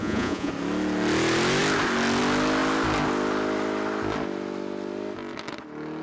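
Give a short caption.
Holden Commodore SS-V ute's V8 revving hard in a burnout.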